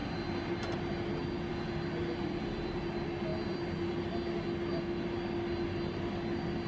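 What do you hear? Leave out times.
Jet airliner's engines running steadily as it taxis, a continuous rush with a held low hum and a faint high whine.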